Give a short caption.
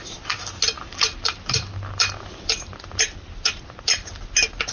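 Wooden toothpick tips tapping rapidly and irregularly on a large glass beer stein, with short glassy pings.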